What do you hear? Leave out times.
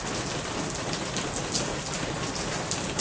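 Steady rain falling, with scattered individual drops hitting a little louder through the steady hiss.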